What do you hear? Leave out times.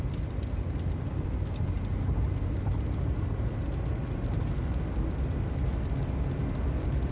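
Steady road noise inside a car's cabin at highway speed: a low rumble of tyres on wet pavement.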